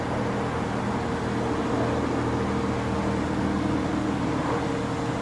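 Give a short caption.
An engine running steadily at idle: an even, unchanging low hum.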